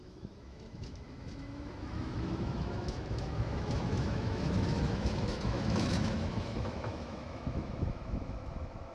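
SL95 light-rail tram accelerating past close by: its motor whine rises in pitch as it pulls away, then a rumble and sharp clicks of the wheels over the rails and crossing. It is loudest about five and a half seconds in and eases off as it passes.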